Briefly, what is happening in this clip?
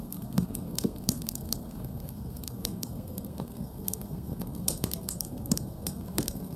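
Wood campfire of split sticks stacked in a teepee, burning briskly: a steady low rush of flame with frequent sharp crackles and pops.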